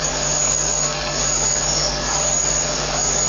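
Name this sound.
cricket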